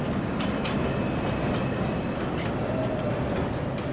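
Vintage Lo-V subway train running through an elevated station without stopping: steady wheel and rail noise, its wheels clattering over rail joints on the steel structure. A faint wheel squeal comes about three seconds in.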